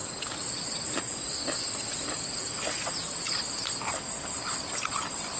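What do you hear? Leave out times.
Steady high-pitched chorus of insects such as crickets, with scattered small clicks and rustles of hands handling jackfruit on a banana leaf.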